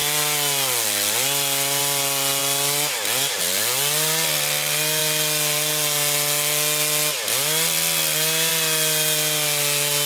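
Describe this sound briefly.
Two-stroke chainsaw at full throttle, cutting into a log with a freshly ground 15-degree chain.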